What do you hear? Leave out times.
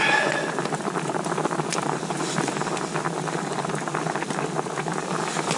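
Fish soup boiling hard in an open pan over a campfire: a steady bubbling hiss with scattered sharp pops and crackles.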